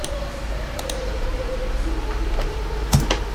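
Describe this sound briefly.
A few scattered clicks of a computer keyboard and mouse while code is edited, several in quick pairs, over a steady low hum.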